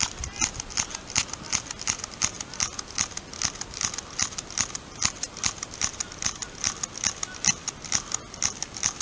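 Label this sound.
airsoft pistol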